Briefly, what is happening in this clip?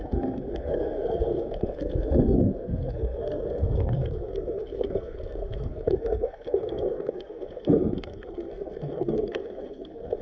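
Muffled underwater sound picked up by a GoPro camera while snorkelling: water gurgling and sloshing around the camera, with scattered small knocks and clicks.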